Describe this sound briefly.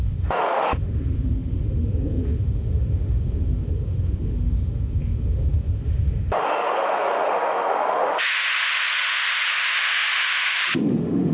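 Steady low rumble of wind on the microphone.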